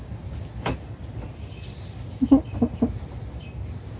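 A single short click about a second in, from a leash clip being fastened to a cat's harness, over a steady low outdoor rumble.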